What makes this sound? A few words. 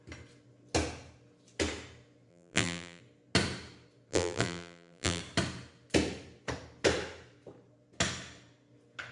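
knife on block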